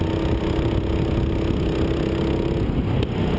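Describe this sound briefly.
Rental kart's engine running hard on a racing lap, its pitch climbing slowly along the straights. It drops off briefly as the throttle is lifted for corners.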